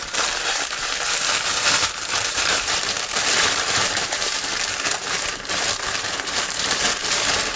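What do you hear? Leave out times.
Plastic food packaging crinkling as it is handled.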